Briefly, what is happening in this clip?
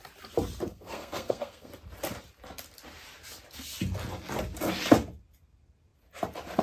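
A kitten digging and scratching in cat litter, the granules rustling and scraping in repeated bouts with short pauses between.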